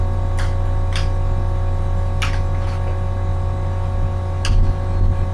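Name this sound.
hum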